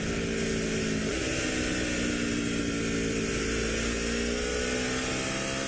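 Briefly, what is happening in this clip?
Aprilia RSV4 1100 Factory's V4 engine through an Akrapovic exhaust, heard on board while riding: the engine note falls and rises with the throttle through the bends.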